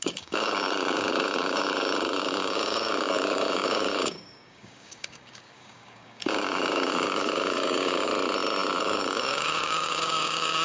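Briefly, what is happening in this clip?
A 1:8-scale nitro RC buggy's glow engine being started.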